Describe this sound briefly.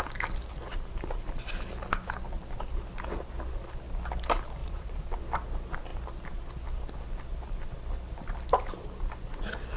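Close-miked eating of spicy bibim-naengmyeon: cold noodles being slurped and chewed, with wet mouth clicks.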